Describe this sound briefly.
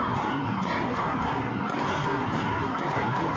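Table tennis rally.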